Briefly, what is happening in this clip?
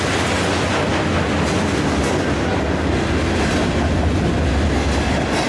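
Diesel freight train approaching.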